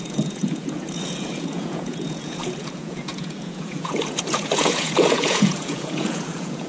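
Hooked smallmouth bass splashing at the surface as it is scooped into a landing net. The splashing is loudest about five seconds in.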